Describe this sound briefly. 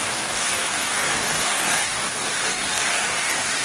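Lionel pre-war tinplate toy trains running on three-rail tubular track: a steady, loud rolling noise of metal wheels on the rails and the locomotives' electric motors, unbroken throughout.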